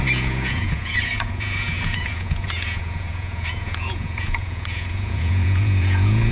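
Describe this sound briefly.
Side-by-side UTV engine running under load on a rough trail, its pitch rising and falling with the throttle, with scattered knocks from the bumpy ground.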